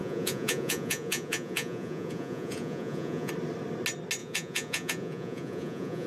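Hand hammer striking a hot knife blade on an anvil to flatten it: two quick runs of ringing blows, about five a second, with a lone blow between them and another near the end, over a steady low hum.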